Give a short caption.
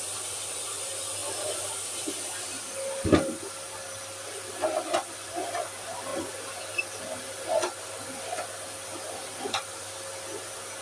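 Vacuum cleaner running steadily with a constant whine.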